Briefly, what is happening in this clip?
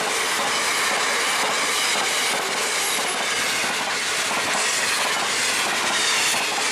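Container freight train wagons passing close by: a steady rolling rumble, with the wheels clicking in a regular rhythm over the rail joints.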